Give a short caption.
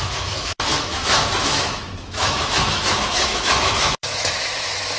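Fast, rhythmic scraping strokes in several stretches, each broken off by a sudden cut.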